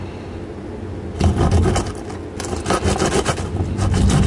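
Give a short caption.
Garlic cloves rubbed quickly back and forth on a glazed ceramic garlic grater plate, grating them to a paste.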